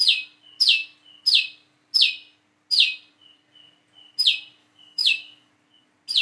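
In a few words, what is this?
sunbird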